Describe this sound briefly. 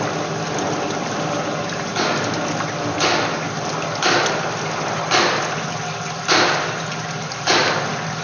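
Kason Vibroscreen vibratory screen separator running with a steady hum while a slurry is poured onto its vibrating screen.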